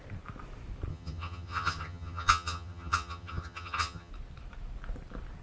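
A small poodle eagerly chewing and crunching its food from a bowl, with irregular crisp crunches several times a second.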